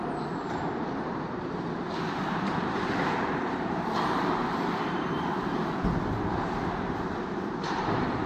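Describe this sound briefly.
Ice rink game noise: skates scraping across the ice in a steady hiss that swells several times.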